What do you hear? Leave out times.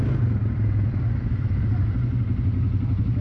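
ATV (quad bike) engine running steadily while riding.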